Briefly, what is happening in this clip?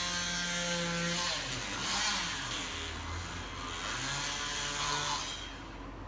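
Ridgid power tool with a scraper attachment running as it scrapes enamel off wood.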